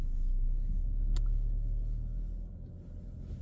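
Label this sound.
car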